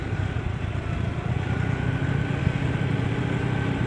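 A vehicle's engine running steadily while travelling along the road, with a low rumble and road noise and a faint steady whine above it.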